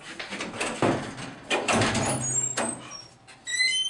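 A few knocks and thuds of a door being handled and opened. Near the end comes a short run of high ringing tones.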